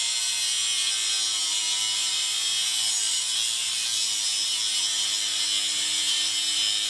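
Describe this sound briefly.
Electric angle grinder with a cutting disc, running steadily and grinding a small piece of steel to make a tool that fits a bolt.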